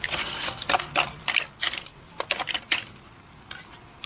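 Light clatter of camp cookware and food being handled: a string of irregular, sharp clicks and clacks.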